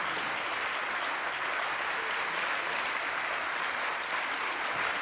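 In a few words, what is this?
applause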